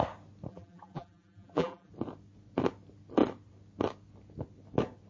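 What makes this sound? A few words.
chewing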